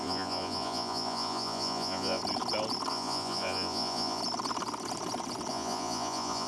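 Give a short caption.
Freshly rebuilt electric piston water pump running steadily while it primes, not yet drawing water.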